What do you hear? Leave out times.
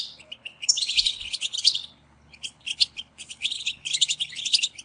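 Several European goldfinches chattering together in rapid, high twittering phrases, broken by short pauses.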